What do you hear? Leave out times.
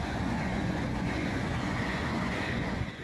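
Class 66 diesel locomotive passing at speed with a container freight train.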